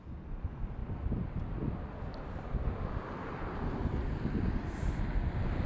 Sound effects > Vehicles
Outdoor recording of a passing car on Malminkaari Road in Helsinki. Captured with a OnePlus 8 Pro using the built‑in microphone.
car, traffic, vehicle